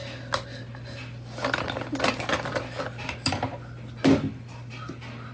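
Makeup containers being handled, with scattered small clicks and rattles and one sharp, louder click about four seconds in as the mascara tube is twisted open and the wand pulled out.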